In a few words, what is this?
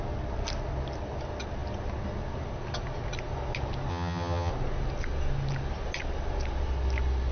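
cutlery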